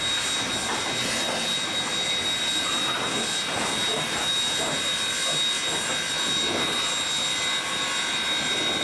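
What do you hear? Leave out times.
Ex-South Australian Railways Rx-class 4-6-0 steam locomotive RX207 rolling past, hissing steam, with a steady high whine and irregular knocks throughout.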